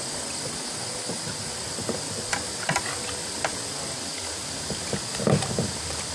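Handling sounds in a plastic kayak as fishing line is hauled in by hand over the side: scattered small knocks and light water sounds, with two louder, dull thumps near the end.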